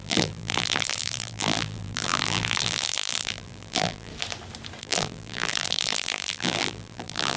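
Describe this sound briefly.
Clear slime loaded with confetti glitter and fimo slices being stretched, pressed and squished by hand, giving crackles and bubble pops.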